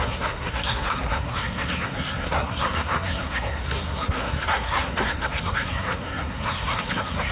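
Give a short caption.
Two dogs, a black Labrador and a brindle bulldog puppy, panting hard while they play-wrestle, with scuffling and a few low thumps.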